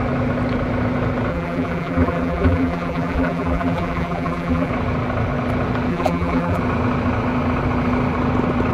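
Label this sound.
vehicle engine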